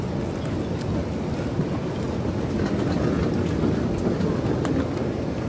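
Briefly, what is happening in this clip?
A steady low rumble with wind noise on the microphone, and a few faint clicks.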